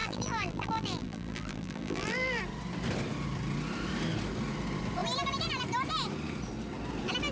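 Steady low running noise of a road vehicle, heard from inside as it moves along. Bursts of people's voices come over it at the start, about two and a half seconds in, and again around five and a half seconds in.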